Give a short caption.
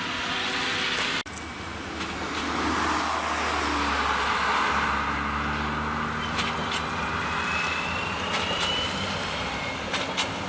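Fendt tractor's engine running under load, pulling a Krone BiG Pack large square baler as it bales hay.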